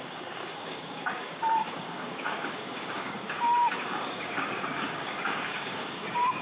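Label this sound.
animal call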